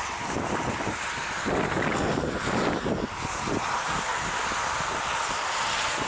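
Strong wind buffeting the microphone, with footsteps crunching in snow about twice a second.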